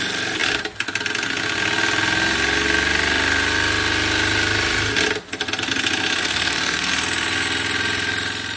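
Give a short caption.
Retrol SE-02 model horizontal steam engine running fast on air fed through a hose to its steam chest: a steady hissing, clattering run.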